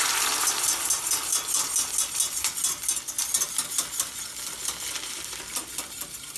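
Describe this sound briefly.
Hot water poured from a metal jug into a small stainless saucepan of hot oil and tomato paste, sizzling as it goes in, while a wire whisk stirs.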